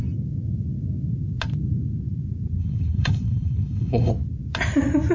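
Two sharp clicks about a second and a half apart over a low steady rumble. A short murmur of a voice comes in near the end.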